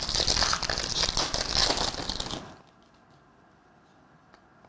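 A Panini Select La Liga trading-card pack's foil wrapper being torn open by hand. It crinkles and crackles for about two and a half seconds, then stops.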